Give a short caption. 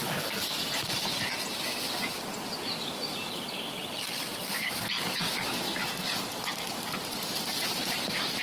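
Small puppies giving a few faint, short, high yips and squeaks while playing.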